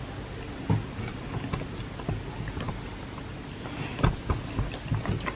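Knife and fork clicking and scraping on a ceramic dinner plate while a steak meal is cut and eaten: faint scattered clicks, one about half a second in and a small cluster about three and a half to four and a half seconds in.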